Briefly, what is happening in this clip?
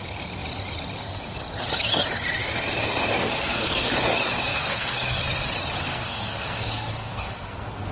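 Redcat Volcano EPX 1/10-scale RC monster truck's brushed electric motor and drivetrain whining at speed, high in pitch and rising and falling with the throttle, over the hiss of its tyres through dry leaves.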